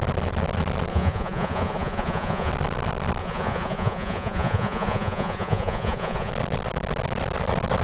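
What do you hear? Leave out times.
Steady engine drone and tyre and wind noise of a car cruising at road speed, heard from inside the moving car.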